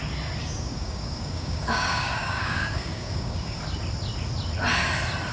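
A woman's forceful exhales, twice about three seconds apart, in time with twisting crunch reps. Underneath is a steady outdoor background of a thin high buzz and a low rumble.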